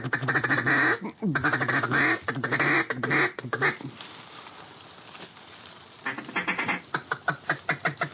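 Hunter's mallard duck call blown to work ducks overhead: a long loud run of hen quacks, then after a short pause a quick series of short notes near the end.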